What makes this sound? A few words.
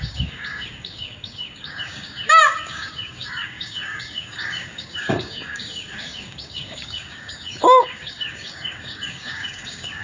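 peafowl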